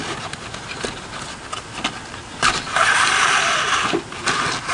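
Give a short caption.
Thread pulled through stitching holes in leather during hand-stitching.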